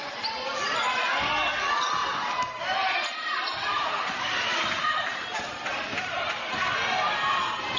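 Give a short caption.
Basketball bouncing on a hardwood gym floor, with spectators' voices echoing in the hall.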